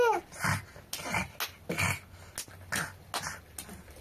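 A brief whine at the very start, then a run of sharp, irregular scrapes and clinks of a utensil inside a metal teapot, roughly two or three a second.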